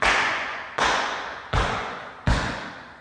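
Tap shoes' metal taps striking a wooden studio floor: four evenly spaced, slow strikes, each ringing out before the next.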